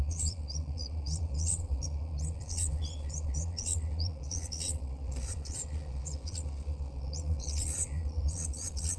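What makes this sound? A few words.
baby bird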